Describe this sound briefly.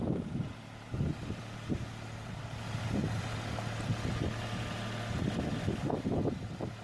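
Kubota D1803 1.8 L three-cylinder diesel engine of a Kubota L3560 tractor running as the tractor drives and works its front loader.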